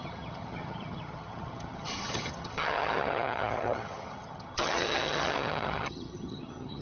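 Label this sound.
rifle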